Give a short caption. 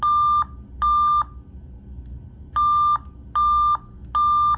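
Fire alarm speaker/strobe sounding an alarm tone: sixteen even, steady-pitched beeps in four groups of four, with a short pause between groups.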